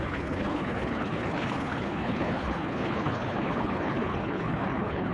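V-22 Osprey tiltrotor flying low past: a loud, steady rush of proprotor and engine noise.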